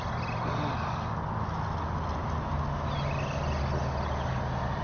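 Steady road traffic noise, with the low drone of vehicle engines underneath.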